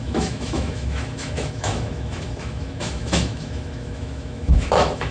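Light knocks and taps of a length of rigid PVC pipe being handled and set against a wooden stand. A heavier thump comes near the end.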